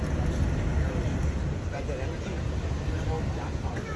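Walt Disney World monorail in motion, heard from inside the car: a steady low rumble with an even running noise above it.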